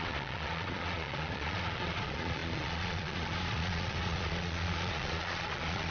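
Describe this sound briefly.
Airbus A380 jet engines running at high power as the airliner rolls down a wet runway.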